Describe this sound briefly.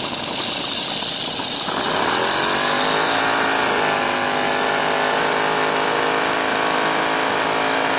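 Toyan FS-V800 28cc nitro four-stroke V8 model engine.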